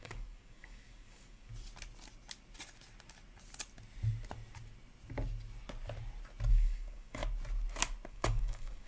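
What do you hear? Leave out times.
Foil wrapper of a 2021-22 Upper Deck SP Game Used hockey card pack being torn open and crinkled by hand: a long run of irregular sharp crackles and rustles.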